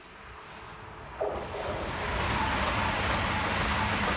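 Passenger train rushing through the station at speed: wheels on rail and rushing air rise as it approaches, jump sharply in level about one and a half seconds in as it draws level, then run on loud and even.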